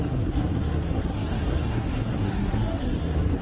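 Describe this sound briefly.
Steady driving noise from a road vehicle at cruising speed: a continuous low engine drone mixed with tyre and wind noise.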